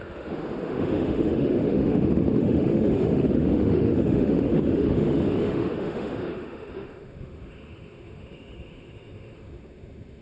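Wind rushing over an action camera's microphone in flight under a tandem paraglider, a low rumbling buffet. It swells about a second in, stays loud for about five seconds, then drops to a softer steady rush.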